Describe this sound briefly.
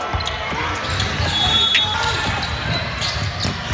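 Live basketball game sound in a gym: a ball dribbling on the court and sneakers squeaking, with voices in the background.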